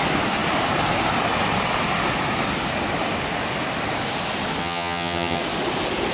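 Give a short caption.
Creek water rushing over rocks and small stepped cascades, a steady even rush.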